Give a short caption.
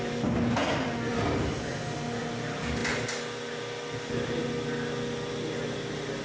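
Steady drone and hum of plastic injection moulding machinery running on a factory floor.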